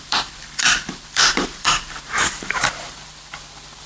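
A few faint, short ticks and rustles of a hand handling the paper pages of a picture book.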